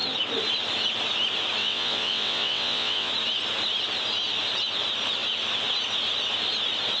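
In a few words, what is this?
chicks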